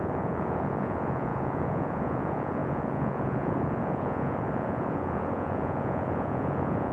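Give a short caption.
Steady rushing drone with a faint underlying hum on board a boat under way on the river, typical of engine and wind noise on a camcorder.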